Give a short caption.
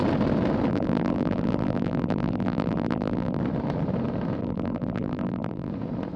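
Falcon 9 Block 5 first stage's nine Merlin 1D engines during ascent, heard as a steady rushing rumble.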